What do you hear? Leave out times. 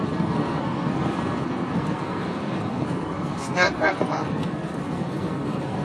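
Steady road noise of a moving car, heard from inside the cabin.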